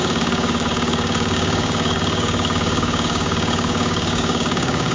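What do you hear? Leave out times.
Red single-cylinder stationary diesel engine running steadily under load, belt-driving a meat grinder as meat is fed through it.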